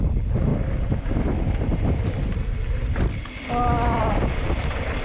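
Wind buffeting the microphone of a mountain bike's onboard camera, over the rumble and rattle of knobby tyres and the bike rolling fast on a dirt trail. About three and a half seconds in, a brief wavering high tone sounds over the noise.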